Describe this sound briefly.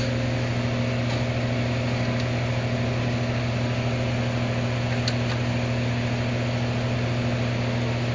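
Steady low mechanical hum of a motor-driven machine running, with a few light metallic clicks from a screwdriver working on a small engine's breaker plate.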